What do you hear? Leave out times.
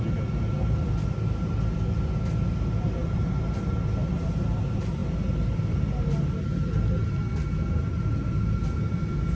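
Airliner cabin noise while taxiing.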